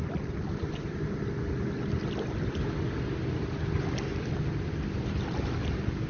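Distant speedboat engine running steadily at speed while towing a water skier, with wind rumbling on the microphone.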